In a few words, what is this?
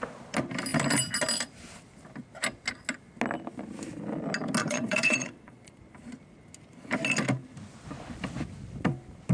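rifle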